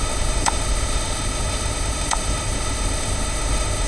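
Two sharp clicks of a computer mouse button, about a second and a half apart, over a faint low hum.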